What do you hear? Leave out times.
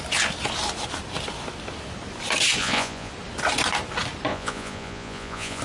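Clear plastic wrapping film crinkling and tearing as it is pulled off a keyboard and its cardboard box is handled.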